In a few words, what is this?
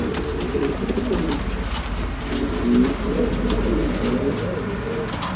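pigeon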